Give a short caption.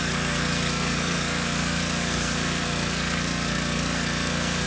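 Yamaha PowerStroke 3100 PSI gas pressure washer running steadily, its small engine humming under the loud hiss of the high-pressure spray hitting the car.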